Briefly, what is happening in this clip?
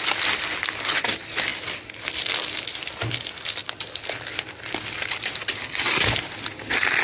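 Paper fruit bags around pears crinkling and rustling as the bagged pears are handled and twisted off the branch, with leaves brushing.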